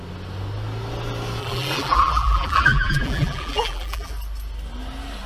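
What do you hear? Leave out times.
A car's engine speeds up as it pulls away.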